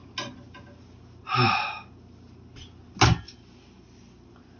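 Kitchen cupboard and cookware handling, as a frying pan is fetched: a faint click, a brief rattling clatter about one and a half seconds in, then one sharp knock just after three seconds, the loudest sound.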